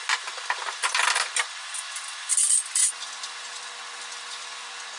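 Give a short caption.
A pneumatic brad nailer firing into the corners of a glued plywood frame: sharp single shots and short clattery bunches, mixed with bar clamps and tools being handled.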